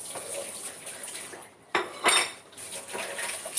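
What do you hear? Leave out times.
Dishes and cutlery clinking and clattering as they are washed at a kitchen sink.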